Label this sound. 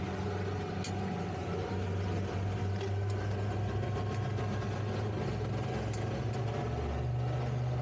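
outboard motor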